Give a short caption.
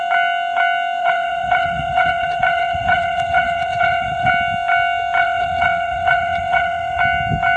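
Railway level-crossing warning bell ringing in a fast, even repeat of a single tone, the signal that a train is approaching. A low rumble rises and falls underneath for stretches.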